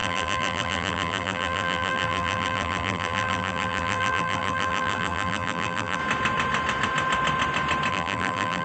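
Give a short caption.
The diesel engine of a KCP truck-mounted concrete boom pump running steadily at raised speed to drive the boom hydraulics, with a fast, even pulsing and a steady high whine over it.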